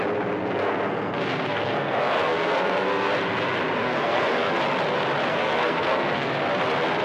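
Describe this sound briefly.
Piston engines of a formation of propeller warplanes, Junkers Ju 87 Stuka dive bombers among them, droning steadily overhead.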